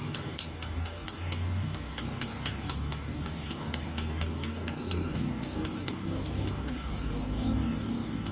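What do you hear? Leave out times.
Irregular light taps and clicks, with a few sharper knocks among them: a tool tapping the freshly inserted coils of a washing machine motor stator into shape so they fit the motor housing. A low steady rumble runs underneath.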